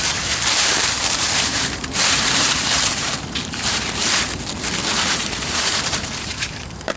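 Thin plastic bag crinkling and rustling in repeated bursts as a hand works garlic salt into raw iguana meat inside it, with two sharp clicks near the end.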